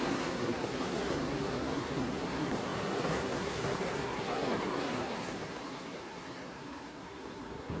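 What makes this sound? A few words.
ocean waves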